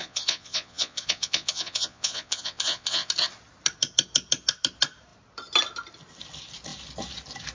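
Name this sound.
mortar and pestle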